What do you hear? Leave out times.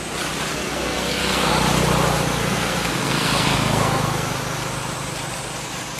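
A motor vehicle passing by.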